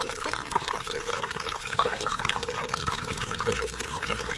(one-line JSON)
{"title": "Villers-la-Ville, Belgique - Ry Pirot stream", "date": "2017-04-11 16:20:00", "description": "The small Ry Pirot stream in the woods, and walkers.", "latitude": "50.60", "longitude": "4.54", "altitude": "116", "timezone": "Europe/Brussels"}